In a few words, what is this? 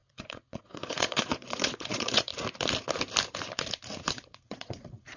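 snack bag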